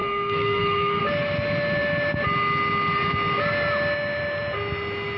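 Level-crossing warning siren sounding a steady two-tone high-low signal, the higher and lower tones alternating about every second, warning that a train is at the crossing.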